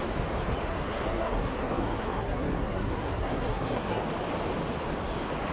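Sea surf washing steadily on the shore, with wind rumbling on the microphone.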